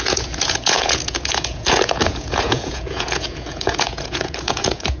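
Foil trading-card booster pack wrapper being torn open and crinkled by hand: a run of sharp crackles, loudest in the first two seconds, then lighter.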